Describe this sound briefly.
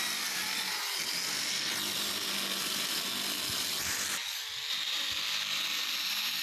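Electric power tool running continuously: a high, wavering motor whine over a rasping hiss.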